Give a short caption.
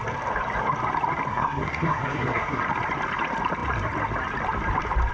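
Underwater ambience heard through a dive camera's housing: a steady crackling hiss of water noise.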